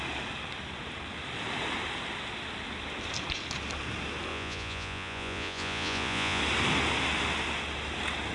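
Ocean waves breaking and washing up a beach, the surf swelling twice. A few faint ticks about three to four seconds in.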